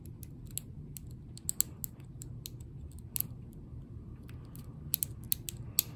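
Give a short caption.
Sharp, irregular metallic clicks and ticks of a lock pick working the pin stacks of a small Lockwood pin-tumbler padlock held under tension, with no pin setting. A steady low hum runs underneath.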